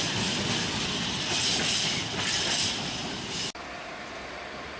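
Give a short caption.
Container flat wagons of a freight train rolling past, their wheels making a rhythmic clatter.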